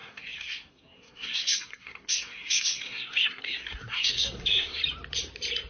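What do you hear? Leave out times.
A small flock of budgerigars chattering, chirping and squawking without pause.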